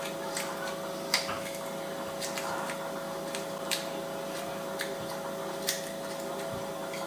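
Nessmuk knife whittling a willow spoon blank: irregular crisp clicks and short scrapes as the blade shaves off wood, over a steady hum.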